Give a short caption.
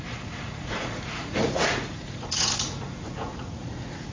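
Engine crankshaft being turned over by hand with a socket wrench, with short bursts of clicking and plastic sheet rustling as the pistons draw the covering down.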